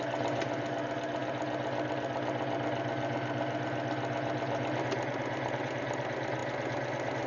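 Necchi C35 domestic sewing machine starting up suddenly and running at a steady speed, its needle moving in a rapid, even rhythm as it stitches a one-step buttonhole.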